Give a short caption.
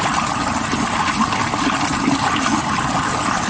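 Mountain stream rushing over rocks: a steady, even rush of water with no breaks or changes.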